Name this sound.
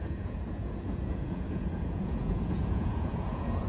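freight train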